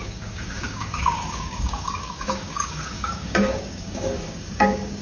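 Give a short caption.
Spatula stirring watery masala gravy in a nonstick pan: quiet sloshing of liquid with a few light knocks and scrapes of the spatula against the pan.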